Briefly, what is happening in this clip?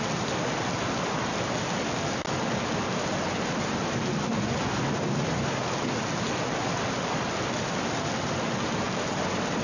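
Steady rain falling.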